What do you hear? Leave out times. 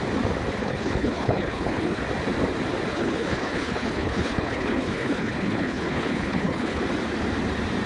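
A diesel locomotive runs past at the head of a long freight train of tank wagons.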